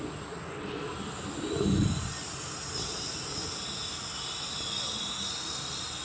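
Steady, high-pitched chorus of insects, with a soft low bump about two seconds in.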